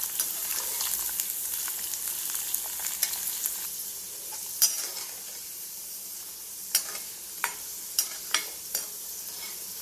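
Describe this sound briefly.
Masala-coated potato pieces hitting hot oil in an aluminium kadai and deep-frying: a sizzle that starts suddenly and slowly eases as the pieces cook.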